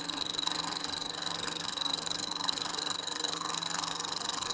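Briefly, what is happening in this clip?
Milling machine spindle running at a steady speed with an end mill cutting across a cast vise part lubricated with cutting oil. A steady hum and high whine.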